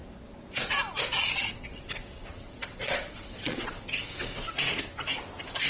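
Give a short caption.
LEGO plastic bricks being handled, snapped together and picked through on a tabletop: scattered sharp clicks and clacks, with faint rustling between them.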